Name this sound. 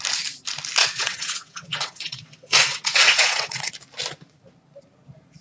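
foil wrapper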